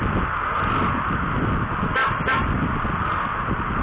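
Steady wind and road noise from a moving motorcycle, picked up by an action-camera microphone. A vehicle horn toots twice briefly about two seconds in.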